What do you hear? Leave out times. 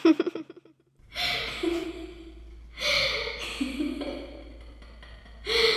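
Creepy girls' voices giggling in two short bursts.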